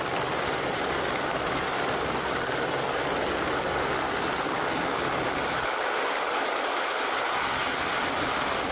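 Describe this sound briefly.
Turbine helicopters (Aérospatiale AS350 and Bell 206B JetRanger) running close by at hover and low flight: a steady rush of rotor and turbine noise.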